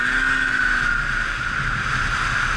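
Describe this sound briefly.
Snowmobile running at speed along a groomed trail, heard from the rider's seat as a continuous engine drone with a steady high whine.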